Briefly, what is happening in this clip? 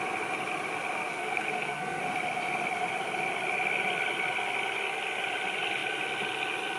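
ZDM-3 narrow-gauge diesel-hydraulic locomotive and its train running slowly past: a steady engine drone with a high whine on top, slowly fading as it moves away.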